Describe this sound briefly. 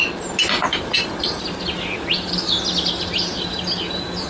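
Small birds chirping and trilling.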